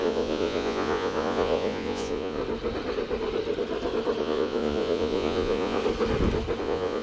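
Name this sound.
model train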